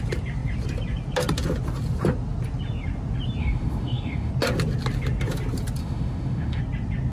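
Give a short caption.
Small birds chirping in quick repeated phrases, in several bouts. Scattered sharp clicks and knocks from handling a soil trowel and pots.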